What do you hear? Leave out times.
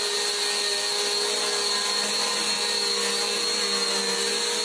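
Dirt Devil Vigor Cyclonic Pet bagless upright vacuum running loud and steady as it vacuums debris off a bare wood floor.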